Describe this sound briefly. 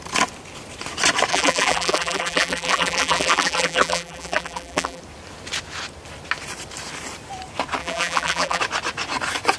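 A knife whittling a wooden stick: separate shaving and scraping strokes.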